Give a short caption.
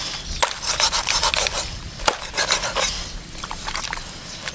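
A cleaver scraping and cutting a stingray: a steady rasping scrape of the blade across skin and flesh, broken by several sharp knocks of the cleaver on a wooden chopping board.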